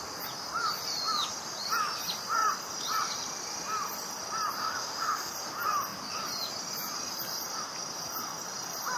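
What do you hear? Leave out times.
Steady high-pitched insect chorus, like crickets, throughout.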